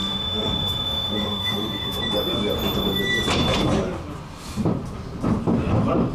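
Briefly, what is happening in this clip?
Tram's door warning tone.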